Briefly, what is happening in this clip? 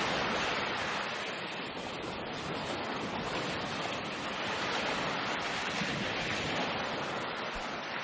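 Wind rushing over a phone's microphone on a moving bicycle.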